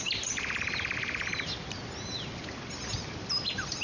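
Wild birds calling: short high chirps and downward-sweeping whistles, with a fast trill lasting about a second near the start, then a quieter stretch in the middle before the chirps pick up again.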